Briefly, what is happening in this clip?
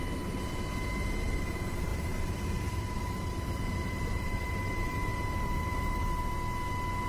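UH-60 Black Hawk helicopter running on the ground: a loud, steady roar of rotor and turbine noise.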